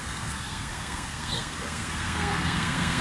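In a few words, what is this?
vehicle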